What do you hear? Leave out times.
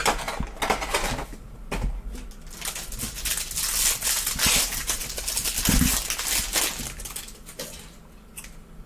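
A cardboard hanger box of Mosaic basketball trading cards being torn open, with its plastic-wrapped cards rustling and crinkling.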